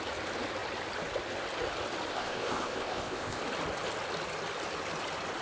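Steady beach ambience: an even wash of small freshwater lake waves on the sand, with the faint chatter of distant beachgoers in it.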